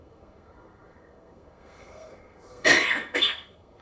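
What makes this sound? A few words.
cough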